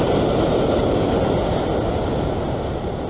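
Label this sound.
ocean waves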